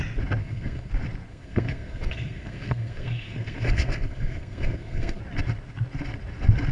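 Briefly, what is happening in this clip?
Handling noise on a hand-carried camera.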